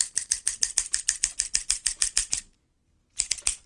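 A rapid run of sharp clicks, about eight a second, lasting nearly three seconds, then a short quick burst of four more near the end.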